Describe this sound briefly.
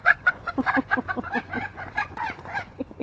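Chicken squawking in a rapid string of loud calls as it is grabbed by hand.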